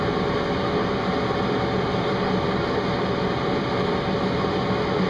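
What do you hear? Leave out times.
Steady room noise: an even hiss with a faint low hum, like a fan or air conditioner running, and no distinct events.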